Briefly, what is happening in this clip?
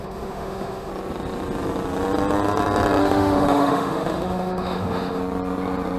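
DLE 20cc single-cylinder two-stroke petrol engine of a radio-controlled Sbach 342 aerobatic plane in flight, running on a replacement chainsaw carburettor.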